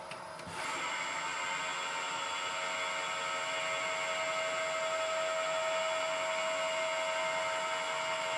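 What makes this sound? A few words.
CNC mill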